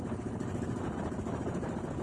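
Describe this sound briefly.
Outrigger boat's engine running steadily, heard from on board.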